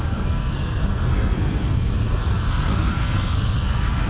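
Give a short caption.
Wind and road noise from riding a bicycle along a paved road, with a steady low hum underneath.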